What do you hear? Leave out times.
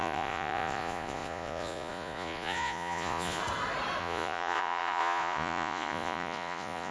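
Basketball game on an indoor court: ball bouncing and spectators talking.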